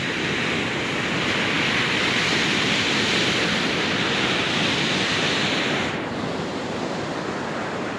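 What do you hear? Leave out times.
Steady rush of ocean surf mixed with wind on the microphone.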